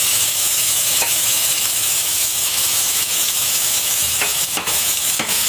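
Chopped onion sizzling in hot oil with cumin seeds in a frying pan: a steady frying hiss with a few sharp pops.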